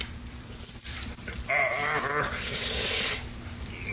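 Young domestic shorthair kitten crying out in protest while held and handled, with a short wavering cry about two seconds in. The kitten is fed up with being handled.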